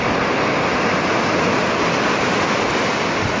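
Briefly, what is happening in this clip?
Ocean surf breaking on a sandy beach.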